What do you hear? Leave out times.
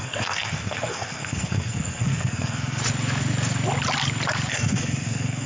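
Legs wading through shallow swamp water: irregular sloshes and splashes.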